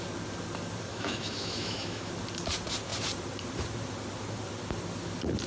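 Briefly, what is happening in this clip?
Pen writing on notebook paper, quiet.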